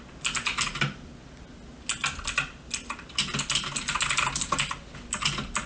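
Computer keyboard typing in several short bursts of keystrokes separated by brief pauses, quiet.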